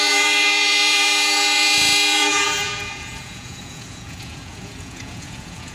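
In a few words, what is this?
train horn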